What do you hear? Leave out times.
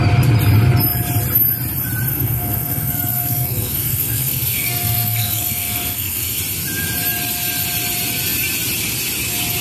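A KAI CC 204 diesel-electric locomotive running as it approaches slowly on a shunting move.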